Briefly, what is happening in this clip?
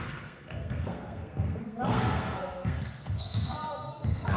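A basketball bouncing repeatedly on a hardwood gym floor during play, with shoes squeaking and players' voices in the hall.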